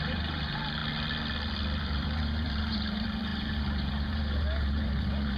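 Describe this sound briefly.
A vehicle engine idling steadily, with faint voices in the background.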